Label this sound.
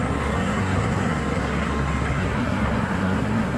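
tractor engine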